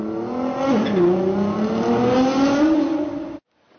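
Car engine accelerating hard: its pitch climbs steadily, dips briefly about a second in as if through a gear change, then climbs again before cutting off abruptly near the end.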